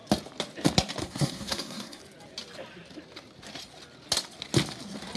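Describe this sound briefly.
Armored combat bout: blunted steel weapons striking shields and plate armour in sharp, irregular clangs and knocks, with spectators' voices and shouts in between.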